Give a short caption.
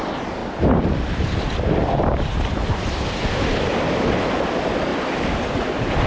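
Small breaking waves washing up a sandy beach, with wind buffeting the microphone.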